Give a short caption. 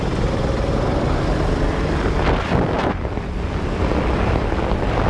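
12 hp go-kart engine running hard close to the camera, its pitch rising and falling with the throttle, mixed with wind buffeting on the microphone.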